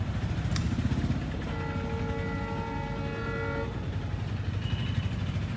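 A horn sounds once, one held note lasting about two seconds, over a steady low rumble.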